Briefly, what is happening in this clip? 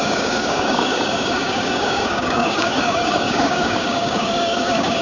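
Electric motor whine of a Sur Ron X electric dirt bike approaching at a steady speed, a steady high whine over a rushing noise that grows gradually louder.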